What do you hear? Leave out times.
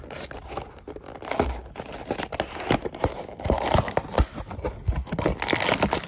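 Handling and packaging noise.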